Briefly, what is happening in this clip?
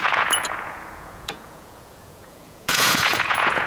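Five slow, evenly spaced shots from a suppressed Mk 12 rifle with an Otter Creek Labs OCM5 suppressor, firing 5.56 mm XM193. Each shot is a sharp report with a short decaying tail.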